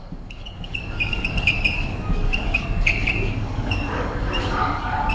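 Whiteboard marker squeaking against the board as words are written, a run of short high-pitched chirps over a few seconds.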